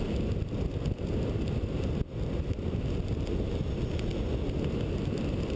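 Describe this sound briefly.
Airflow rushing over a GoPro's microphone during paraglider flight: steady, loud, low wind noise.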